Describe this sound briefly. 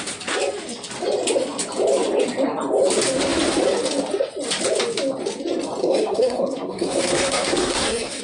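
Many domestic pigeons cooing over one another in a continuous, overlapping warble.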